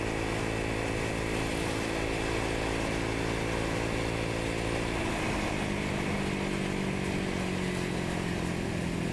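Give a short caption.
CVT scooter's engine breathing through an aftermarket DSM exhaust, a copy of a CMS pipe, held at a steady cruising note while riding.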